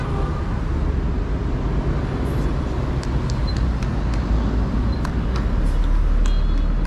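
Steady rumble of city road traffic, swelling slightly about five and a half seconds in, with a few faint short ticks and chirps over it.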